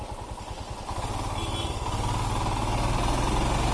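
Single-cylinder motorcycle engine under way, pulsing at low revs, then picking up and getting louder from about a second in as the bike accelerates.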